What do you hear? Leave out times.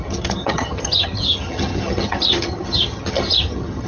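Metallic clicks and knocks as a bar and chain are fitted onto a Husqvarna chainsaw by hand.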